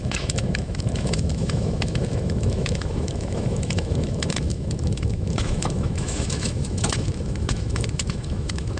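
Wood fire crackling, with irregular sharp pops over a steady low rumble.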